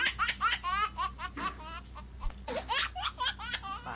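A woman laughing hard, in a long run of quick, high-pitched bursts.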